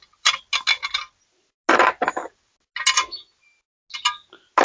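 Steel sockets clinking against each other and against the plastic tray of a mechanics' socket set as they are picked out and handled, a string of separate light clinks spread over the few seconds.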